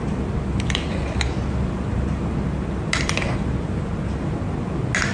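A metal spoon scraping and tapping against a bowl and a blender jar as ice cream is scooped in: a few faint clicks, then louder knocks about two and a half seconds in and again near the end, over a low steady hum.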